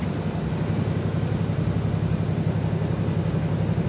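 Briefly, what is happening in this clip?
Mercedes-Benz Actros 1844's V6 diesel engine running steadily while the truck is under way, heard through the open cab window along with road noise.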